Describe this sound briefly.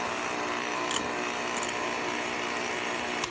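Electric hand mixer running steadily, its beaters whipping eggs in a stainless steel bowl, with an occasional click.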